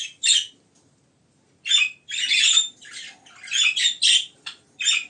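Budgerigars chirping and chattering in short harsh bursts: two quick chirps, a pause of about a second, then a busier run of calls.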